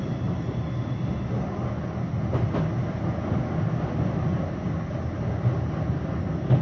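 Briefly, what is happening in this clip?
Blackpool tram running along its track, heard from inside the car.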